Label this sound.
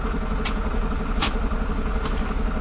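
construction machinery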